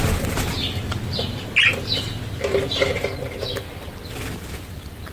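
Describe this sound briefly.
Cockatiels pecking and husking wheat grains on a plate.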